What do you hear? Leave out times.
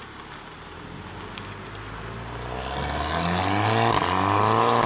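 Car engines accelerating hard past on a road, the engine note climbing and dropping back at each gear change.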